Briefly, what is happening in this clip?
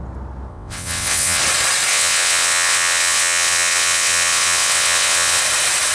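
Air hissing out of an off-road truck tyre's valve stem as the tyre is let down.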